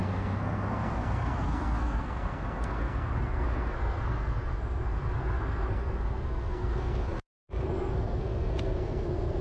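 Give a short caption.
Wind rushing over the microphone of a camera carried on a moving bicycle, with road and tyre noise.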